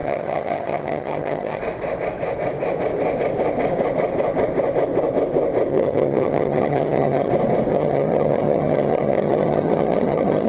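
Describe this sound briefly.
Model train running on the layout: a steady mechanical whir of its motor and wheels rolling on the track, picked up from a camera riding on the train.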